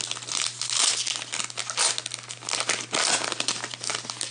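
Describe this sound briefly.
Foil trading-card booster-pack wrapper being torn open and crinkled by hand.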